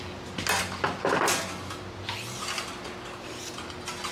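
Metal clicks and clatter from the wire-feed compartment of a Millermatic 251 MIG welder as the old wire is pulled out: a quick run of sharp clicks about a second in, then a few fainter ones.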